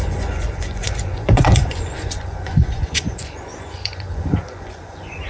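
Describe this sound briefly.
Small metal clicks and taps as a screwdriver works on a chainsaw's diaphragm carburetor and its fuel-pump cover is taken off; a few sharp knocks.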